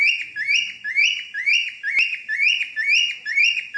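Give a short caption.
Whistled training calls for cockatiels.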